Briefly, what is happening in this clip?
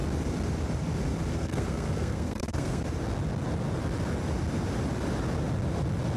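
Steady wind buffeting on the microphone of a Yamaha Aerox 155 scooter running at full speed, with the scooter's engine and road noise underneath.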